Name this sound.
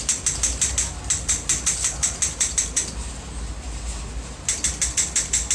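hole punch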